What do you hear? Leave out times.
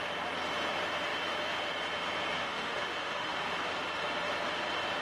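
Steady vehicle engine noise.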